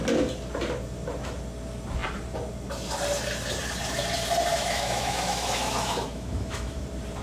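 Water tap running into a container for about three seconds, starting a little after two and a half seconds in and stopping suddenly. A few short knocks come before it, the first and loudest under half a second in.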